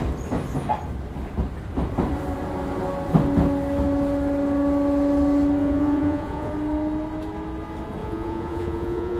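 Odakyu 1000-series electric train running, wheels rumbling on the rails with a few knocks from rail joints. About two and a half seconds in, the traction motors and inverter start a steady whine, and its pitch steps up several times as the train accelerates.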